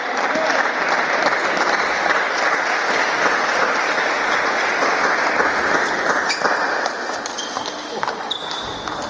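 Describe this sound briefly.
Busy table tennis hall: a steady hubbub of many voices mixed with the quick clicking of balls on bats and tables from several matches at once.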